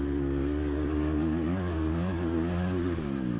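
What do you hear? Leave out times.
Enduro dirt bike engine revving hard at race pace, its pitch rising and falling over and over as the rider works the throttle and gears, heard from a camera on board the bike. Some clattering and scraping runs underneath.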